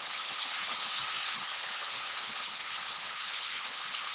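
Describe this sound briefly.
Chibok Dare waterfall, water pouring down the rock face into its plunge pool: a steady, even rush with no let-up.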